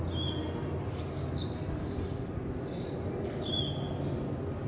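Small birds chirping: short high calls, each with a quick falling sweep, repeated about once or twice a second over a steady low background rumble of street ambience.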